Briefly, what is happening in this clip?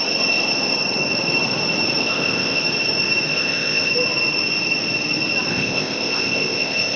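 Steady, high-pitched drone of cicadas holding one pitch, over a low, even murmur of background noise.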